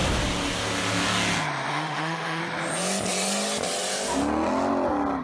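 A car engine revving hard under a loud hiss of tyre squeal and skidding; the engine note rises near the end.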